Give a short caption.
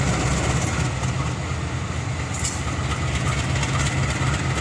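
Engine of a KAI CC203 diesel-electric locomotive running under power as it pulls a passenger train away from the station.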